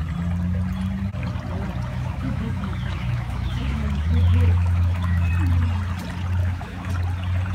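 Shallow creek water trickling and rippling over stones, with a low steady rumble underneath.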